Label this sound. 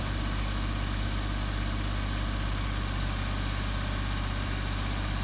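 tractor engine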